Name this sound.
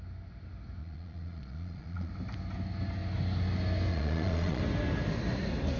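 freight train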